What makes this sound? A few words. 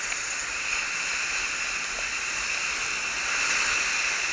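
surf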